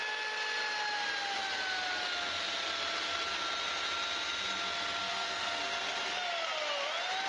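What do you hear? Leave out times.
Remington 2.0 HP electric chainsaw running continuously while cutting grooves into the rubber tread of a 40-inch TSL mud tire. Its steady motor whine sags in pitch each time the chain is pushed into the rubber and climbs back as the load eases, about half a dozen times.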